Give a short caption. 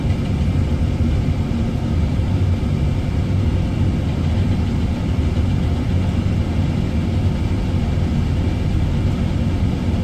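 Diesel engine of a Sany 305 excavator running steadily at an even speed.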